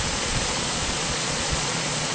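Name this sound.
waterfall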